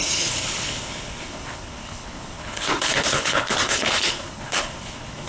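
Tarot cards being shuffled by hand: a quick run of card flicks about three seconds in, lasting about a second and a half, then two single card clicks near the end.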